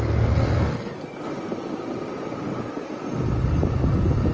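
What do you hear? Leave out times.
Small motorcycle riding along a road, its engine running under a steady rush of noise. Two loud low surges come in.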